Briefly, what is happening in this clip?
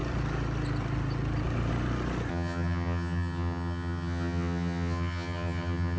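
Four-wheeler ATV engine running under way through tall grass, its pitch stepping up and down with the throttle.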